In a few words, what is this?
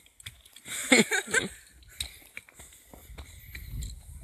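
footsteps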